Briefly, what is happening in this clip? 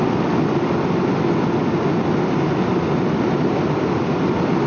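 Steady low rumble of a Boeing 777's GE90 turbofans and the airflow around the airframe, heard inside the cabin on final approach with the flaps extended.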